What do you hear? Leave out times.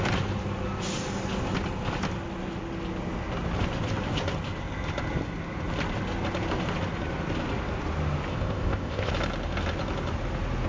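Cummins LT10 straight-six diesel engine of a Leyland Olympian double-decker bus running as the bus drives along, heard from on board with body rattles.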